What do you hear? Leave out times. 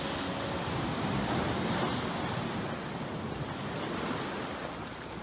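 Ocean surf breaking and washing over rocks.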